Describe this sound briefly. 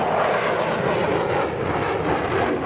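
Jet fighter flying overhead in a display.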